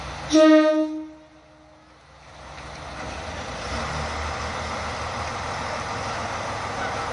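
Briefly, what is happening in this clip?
Diesel railcar engine idling with a steady low hum.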